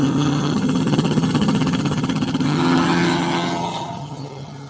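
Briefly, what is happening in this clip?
No-prep drag car's engine revving up sharply and held at high revs.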